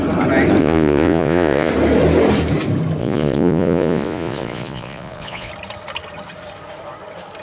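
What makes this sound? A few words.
hose water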